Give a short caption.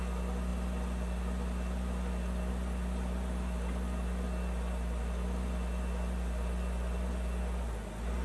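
BMW 328xi straight-six engine started: brief cranking.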